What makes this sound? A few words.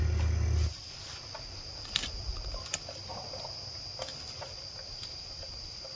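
insect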